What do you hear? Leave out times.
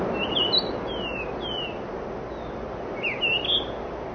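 African penguins braying.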